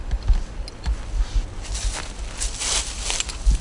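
Rustling and crunching of dry leaf litter underfoot, irregular and uneven, with a louder rustle about three seconds in, over low irregular bumps of handling or wind on the microphone.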